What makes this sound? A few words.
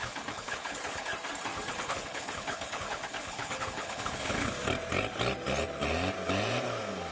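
car engine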